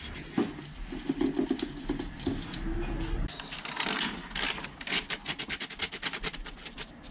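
Gloved hands working an intake hose loose in a car's engine bay: rubbing and handling noise, then a fast, even run of clicks from about four seconds in.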